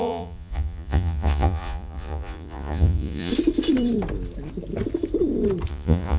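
Pigeons cooing, several rising-and-falling coos, with scattered sharp clicks and knocks.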